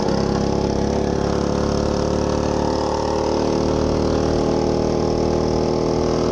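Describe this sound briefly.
Monster Moto 105 mini bike's single-cylinder four-stroke engine running steadily under throttle.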